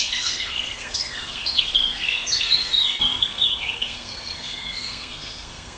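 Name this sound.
songbird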